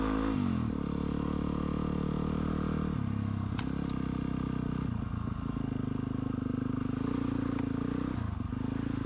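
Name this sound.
engine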